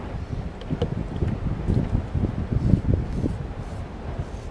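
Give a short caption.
Strong gusting wind buffeting the microphone, a rumbling, uneven rush that rises and falls.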